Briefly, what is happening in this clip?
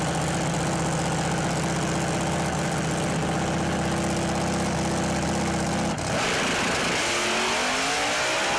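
Supercharged Pro Mod drag car's V8 running loud.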